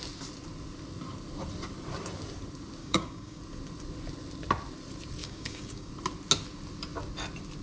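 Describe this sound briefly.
Egg and spinach omelette sizzling softly in a frying pan. Scattered clicks and knocks of a spatula and the pan being handled come through it.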